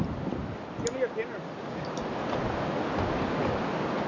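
River current running over a shallow rocky rapid, a steady rush of water that grows a little louder in the second half.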